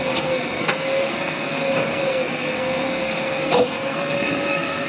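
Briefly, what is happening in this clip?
Concrete road-paving machinery running.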